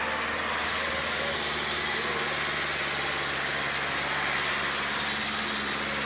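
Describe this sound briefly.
Sonalika DI 750 III Sikander tractor's diesel engine labouring under heavy load as it drags a weighted sled through sand, with its front wheels lifting. The engine note holds steady.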